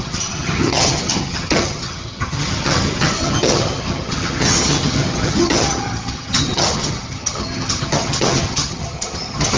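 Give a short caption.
Gloved punches landing on a hanging heavy bag in quick, irregular flurries of thuds, in a large echoing gym hall.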